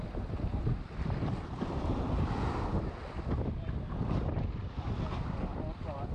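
Small waves washing and splashing around a boat's hull and wading legs in shallow surf, under heavy wind buffeting on the microphone. A louder rush of water comes about one and a half to two and a half seconds in.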